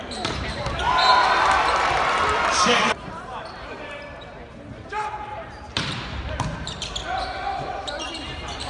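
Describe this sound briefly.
Indoor volleyball match ambience in a large gym: spectators talking and calling out, with sharp smacks of the ball being served, passed and spiked.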